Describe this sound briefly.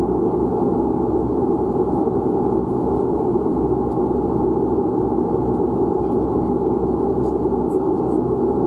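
De Havilland Canada Dash 8 Q400's Pratt & Whitney PW150A turboprop and propeller idling on the ground, heard from inside the cabin beside the engine: a steady, even drone with a low hum.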